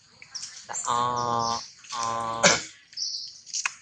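Small birds chirping in short, high calls, with a man's two drawn-out "ah" sounds about one and two seconds in and a sharp click shortly before the three-second mark.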